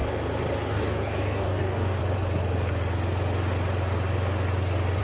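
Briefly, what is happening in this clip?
Motorcycle engine running at low speed with a steady low hum.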